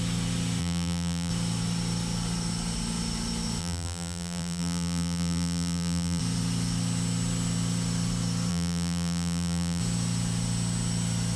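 CNC mill side-milling Hastelloy X superalloy under flood coolant: a steady, even cutting tone with a thin high whine over it, wavering briefly about three and a half seconds in.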